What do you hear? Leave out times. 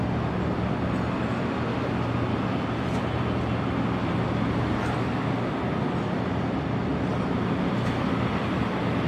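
Boeing Jetfoil's machinery running steadily during a fire pump test: a low hum over a rushing noise of pumped, churning water.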